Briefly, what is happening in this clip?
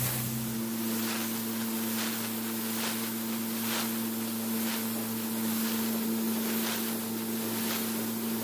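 Compressed air hissing from a paint spray gun over a steady machine hum.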